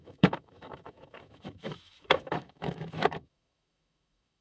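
Steel bicycle roller chain clinking and rattling against itself and a wooden workbench as it is wiped down with a rag, in irregular sharp clicks. The sound cuts off abruptly about three and a half seconds in.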